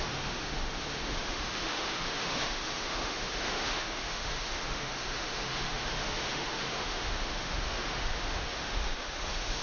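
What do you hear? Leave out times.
Waves breaking and churning in a rough inlet, with wind on the microphone.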